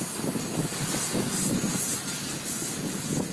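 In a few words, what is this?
freight train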